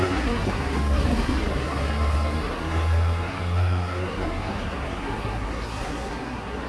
大肚合興宮, Dadu Dist., Taichung City - In front of the temple square
near the railroad crossing, Bird call, Traffic sound, The train passes by, In front of the temple square
Zoom H2n MS+ XY
Taichung City, Taiwan